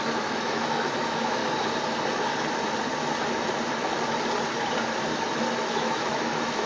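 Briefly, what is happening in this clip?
Water running steadily from a bathtub tap into the tub.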